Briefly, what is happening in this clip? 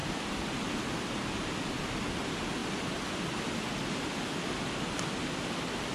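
Steady rushing of white water pouring over a river weir and churning in the pool below.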